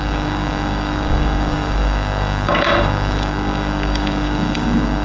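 Steady low hum, with one brief louder sound about two and a half seconds in and two faint clicks after it.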